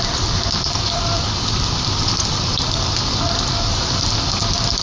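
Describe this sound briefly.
Besan-battered potato balls deep-frying in hot oil: a steady sizzle with scattered crackling pops.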